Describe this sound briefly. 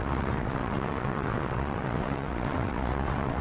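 City street traffic: a steady hum of vehicle engines and passing cars.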